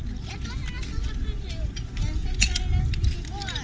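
Heaped empty oyster shells clinking and scraping against each other as a child rummages through them by hand, with sharper clacks about two and a half seconds in and just before the end.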